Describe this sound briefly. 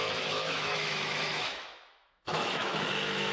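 Cordless power driver running lag screws through a wooden mounting board into the wall studs.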